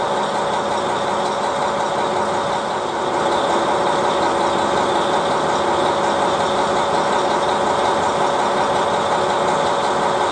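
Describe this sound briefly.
JNR-built KiHa 40 diesel railcar's engine idling steadily while standing at a platform.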